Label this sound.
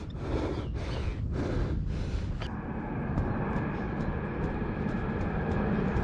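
breathing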